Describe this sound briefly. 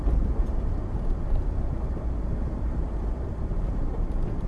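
Interior noise of a 2002 Infiniti QX4 driving a bumpy dirt trail: a steady low rumble of engine and tyres.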